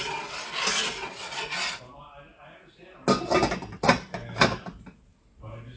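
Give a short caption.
Cookware handling on a stovetop.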